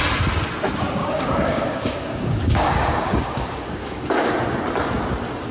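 Three sudden thumps, the first near the start, then about 2.6 and 4.1 seconds in, each trailing off as a noisy decay over about a second.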